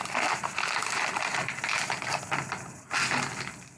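Wrapper of a 2014-15 Upper Deck Series 2 hockey card fat pack crinkling and crackling as it is torn open by hand, with a sharper, louder crackle about three seconds in before it dies away.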